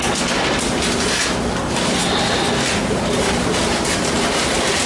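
Plastic zip bag crinkling as peat moss is shaken out of it into a plastic tub, with a few brief louder rustles about a second and a half and three seconds in.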